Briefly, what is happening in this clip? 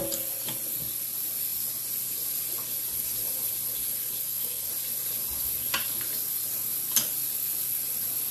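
Tap water running into a stainless steel sink while boiled elbow macaroni and its cooking water are poured from a pot into a plastic colander.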